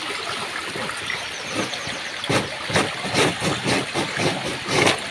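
Water trickling steadily from a spring pipe into basins, joined about two seconds in by a quick run of knocks, clicks and splashes as chopsticks and metal bowls are washed in it.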